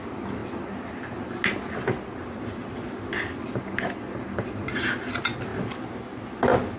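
Knife clicking and scraping against a ceramic plate while cutting a cake: scattered short taps, with one louder knock near the end.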